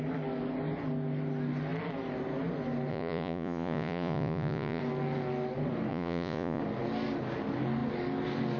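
Several offshore racing powerboat engines running flat out together, a steady mix of engine tones whose pitch shifts and wavers as the boats race past.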